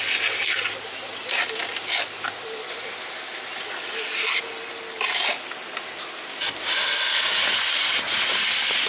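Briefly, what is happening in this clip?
Construction work on the rabbit house: scattered knocks and taps.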